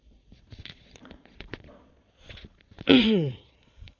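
A man's short, breathy vocal sound about two and a half seconds in, loud and falling steeply in pitch, after a few faint clicks and rustles.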